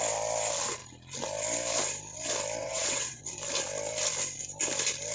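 Backpack brush cutter's small engine running under load as it cuts through weeds, its revs surging and dropping back several times as the shaft is swept from side to side.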